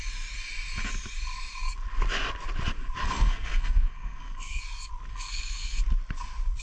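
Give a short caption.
Aerosol spray paint can hissing steadily as silver paint goes onto a concrete wall.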